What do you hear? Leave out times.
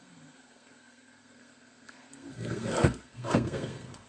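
Knocks and clatters of hand tools and metal gearbox parts being handled on a workbench, in two bursts.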